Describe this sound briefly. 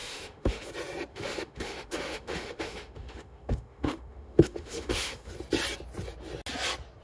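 Hands rolling and rounding portions of soft dough into balls on a floured wooden board: repeated rubbing and scraping strokes with a few light knocks.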